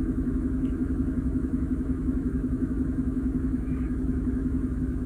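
A GMC Sierra's 5.3-litre V8 (LC9) idling steadily while still very cold, a low, even rumble.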